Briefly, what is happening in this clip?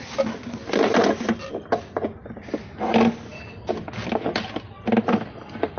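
Irregular clicks, taps and rustles of wiring and plastic connectors being handled and plugged in at a scooter's motor controller box.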